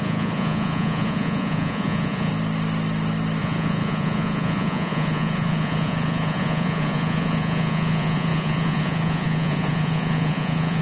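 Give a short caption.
The Sears GT18 garden tractor's 18 hp Briggs & Stratton horizontal twin running steadily under load, driving its shaft-driven 42-inch snowblower as it throws snow.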